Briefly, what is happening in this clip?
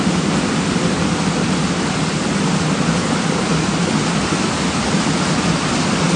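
Water pouring and splashing through an overshot waterwheel.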